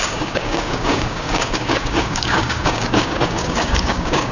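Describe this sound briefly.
Close-miked crunching of crushed ice being chewed: a dense, irregular run of sharp cracks and crackles.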